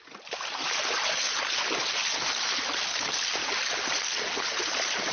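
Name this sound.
stream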